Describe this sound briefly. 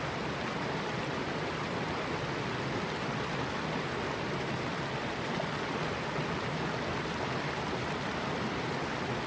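Waterfall: water rushing in a steady, even noise that holds without change.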